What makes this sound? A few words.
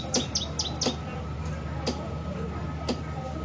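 bird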